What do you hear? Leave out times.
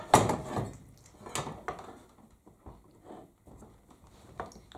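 Irregular clinks, clatters and knocks as the parts of a dismantled bench grinder motor are handled and set down on a workbench: the housing castings.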